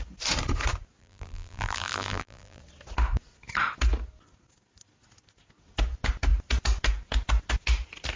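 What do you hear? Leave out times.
Close-up kitchen food-prep sounds in short bursts.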